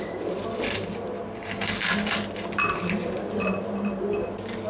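Crisp fried papdi wafers crackling and crunching as they are crushed by hand and sprinkled onto a bowl of chaat, in a few short, faint crunches spread over several seconds, with a few light clinks around the middle.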